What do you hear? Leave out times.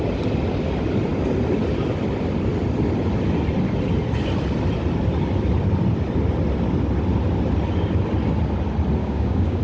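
London Underground Piccadilly line tube train pulling into a deep-level station platform out of the tunnel.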